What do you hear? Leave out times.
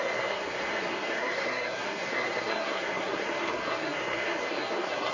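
Q5 robot vacuum cleaner being switched on at its panel: a few button clicks.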